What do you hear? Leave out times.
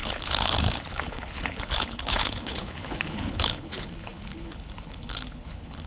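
Mountain bike riding a dirt trail: the tyres crunch over dry leaves and twigs.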